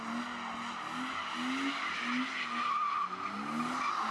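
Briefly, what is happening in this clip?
BMW 325i (E36) with its 2.5-litre straight-six revving up and down in repeated short rises while the rear tyres squeal continuously as the car drifts in circles on wet asphalt.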